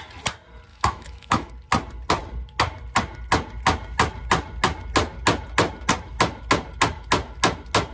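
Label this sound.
hammering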